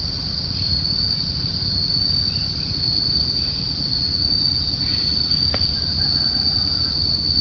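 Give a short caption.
Forest insects droning: one continuous high-pitched tone, with a low steady rumble underneath.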